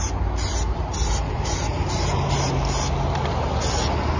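Aerosol can of Plasti Dip rubber coating spraying in short bursts, about two a second, giving a stop-start hiss. A steady low rumble runs underneath.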